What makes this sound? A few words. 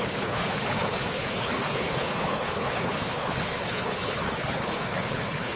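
sea waves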